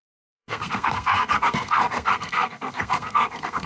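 A dog panting fast and evenly, several breaths a second, starting about a second in.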